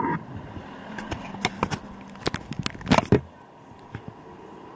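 A coach passing close by in street traffic, with a brief high tone that cuts off just after the start. A string of sharp clicks and knocks follows, the loudest about three seconds in, before the steady traffic hum settles.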